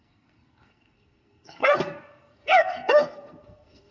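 German Shepherd puppy barking three times: one bark about two seconds in, then two more in quick succession near the end.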